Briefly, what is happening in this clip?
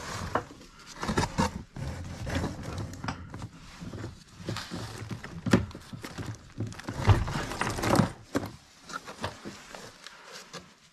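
A power drill running in bursts.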